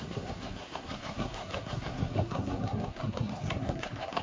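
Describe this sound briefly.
A small tour boat's engine running with a rapid, even chugging.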